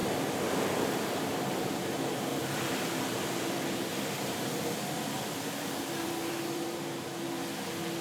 Jay St, Brooklyn, NY, USA - MTA Cleaning Crew
MTA cleaning crew washing the floors and walls of Jay St - Metro Tech station.
30 March 2022, 23:50